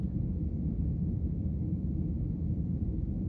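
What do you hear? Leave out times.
Steady low roar of an Airbus A321's jet engines and rushing air, heard from inside the cabin as the airliner climbs after takeoff.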